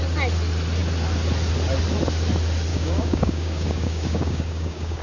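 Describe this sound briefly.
A tour boat's engine drones steadily under the rush and splash of its wake along the hull, with wind buffeting the microphone.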